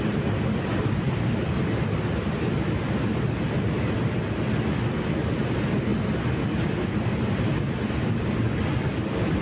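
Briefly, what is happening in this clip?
Steady, loud drone of a cruise ship's engine-room machinery running, a dense low rumble with a faint high whine above it.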